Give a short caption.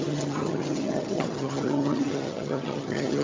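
Indistinct murmur of many people talking over one another, with a few sharp clicks scattered through it.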